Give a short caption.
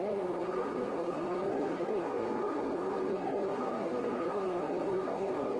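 Late-1980s Kirby Heritage 2 upright vacuum with the Rug Renovator carpet-shampoo attachment, running steadily as it works over the carpet. Its motor gives a steady high whine over a continuous rushing noise.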